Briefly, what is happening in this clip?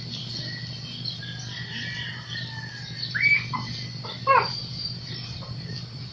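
Newborn Siberian husky puppies squeaking faintly while they nurse.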